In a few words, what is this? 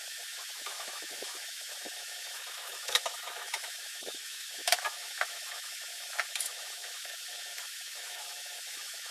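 kitchen utensils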